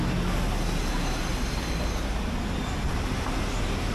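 Steady low rumble of road traffic from the street beside the walkway, with no distinct single event.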